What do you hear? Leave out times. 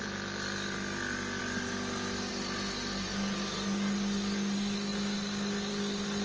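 Corded jigsaw running without a break as its blade saws through a white plastic door panel, cutting a curved opening. The motor's pitch shifts a few times as the load on the blade changes.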